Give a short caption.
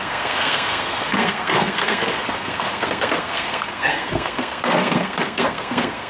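Steady rain on a polycotton tent.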